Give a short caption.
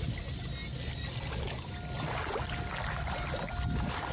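Legs wading through shallow muddy water in a flooded rice paddy.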